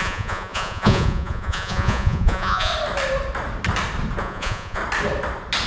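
Table tennis balls clicking off rubber-covered bats and bouncing on the tables in rallies, in quick irregular taps. A heavy thump comes about half a second in, and a short falling squeak near the middle.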